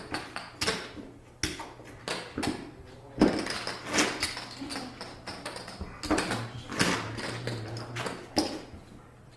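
Poker chips clicking and clacking as players stack and riffle them in their hands, in irregular quick runs, busiest about three and a half seconds in.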